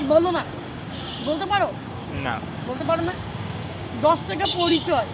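Voices talking in short spells over a steady low rumble of road traffic.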